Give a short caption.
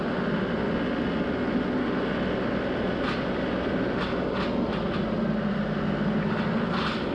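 John Deere 2038R compact tractor's three-cylinder diesel engine running steadily while the tractor drives, with a few short clanks from the front loader and grapple.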